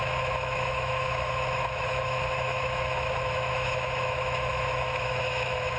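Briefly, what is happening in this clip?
Honda CBR1000RR Fireblade's inline-four engine running at a steady cruise, its pitch holding almost constant. Wind and road noise rush over the camera beside the front wheel.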